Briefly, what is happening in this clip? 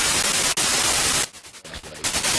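XB7 Pro spirit box phone app sweeping through FM frequencies, giving steady radio static.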